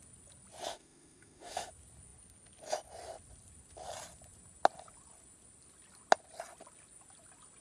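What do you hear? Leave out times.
Machete blade slicing raw pork belly on a wooden block.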